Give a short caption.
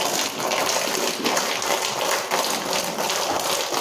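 Milk squirting in quick streams into a steel bucket during hand milking of a dairy cow, a steady run of hissing squirts.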